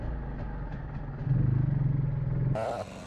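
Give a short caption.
Single-cylinder two-stroke engine of a 2020 KTM 300 XC-W TPI dirt bike, revving up and down as the throttle is worked on a trail climb.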